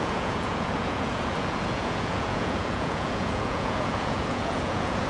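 Steady outdoor background noise: an even rush with no distinct calls, knocks or other events.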